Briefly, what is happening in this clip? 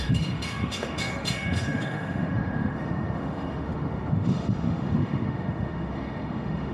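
Loaded freight train passing close by behind Norfolk Southern and CSX diesel locomotives: a dense low rumble with the wheels clattering over the rails.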